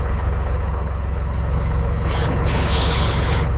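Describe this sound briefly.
Large engine running steadily, its sound changing abruptly several times.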